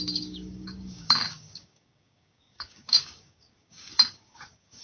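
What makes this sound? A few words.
glass bottle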